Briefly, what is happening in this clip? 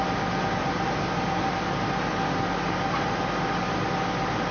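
Crane's engine running steadily at constant speed, a steady drone with a high whine over it, while a chiller hangs from its lifting straps.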